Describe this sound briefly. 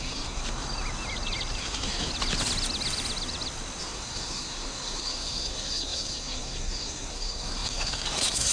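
Insects chirping in a regular pulsing trill, like crickets, with a few brief soft noises.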